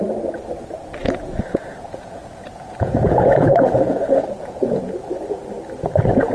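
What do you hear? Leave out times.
A scuba diver's breathing heard underwater.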